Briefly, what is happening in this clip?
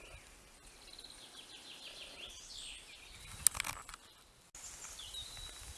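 Small birds chirping, with one stretch of quick repeated trills, over a low rumble on the microphone.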